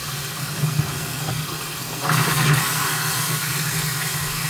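RV bathroom faucet running hot-side water into a sink, a steady hiss of flowing water with a low hum under it, flushing the pink RV antifreeze out of the line as the stream clears. The flow gets louder about two seconds in.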